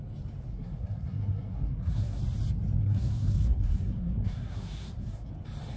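Permanent marker drawn across paper: a soft hissing scratch with each stroke, several short lines in a row, over a low steady rumble.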